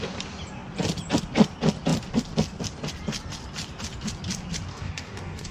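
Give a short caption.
Tilapia being handled on a plastic folding table.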